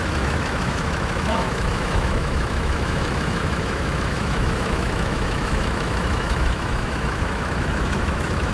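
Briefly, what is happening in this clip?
Land Rover Discovery 2 running steadily: a low engine rumble under a continuous hiss of road or wind noise.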